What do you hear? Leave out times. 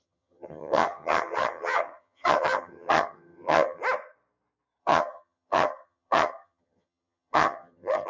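A big dog barking repeatedly at close range, in quick runs of short, sharp barks, mixed with longer drawn-out, wavering vocalizations, a 'talking' sort of grumble and moan.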